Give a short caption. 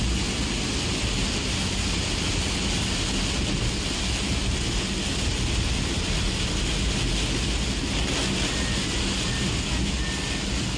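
Steady engine and tyre rumble inside a moving bus on a wet road, with heavy rain on the windscreen.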